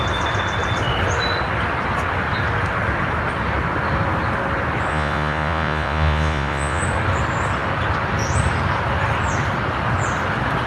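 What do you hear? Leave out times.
Outdoor morning ambience: a steady hiss of background noise with a few faint, scattered bird chirps.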